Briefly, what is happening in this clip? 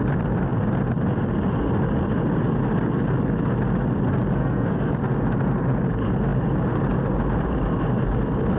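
Longboard wheels rolling over city pavement: a steady, loud, low rumble with no breaks.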